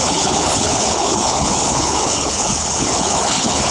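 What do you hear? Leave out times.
Steady outdoor background noise: an even low rumble with a hiss above it and no distinct events.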